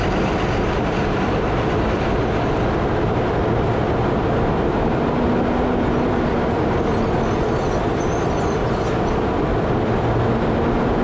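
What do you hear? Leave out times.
A moving lorry heard from a camera mounted under its chassis by the front wheel: a loud, steady rumble of tyres on the road, engine and wind, with a low hum that rises and falls in pitch several times.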